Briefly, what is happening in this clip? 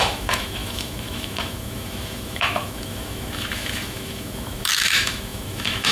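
Cardstock and small craft tools handled on a cutting mat: a series of scattered clicks and taps.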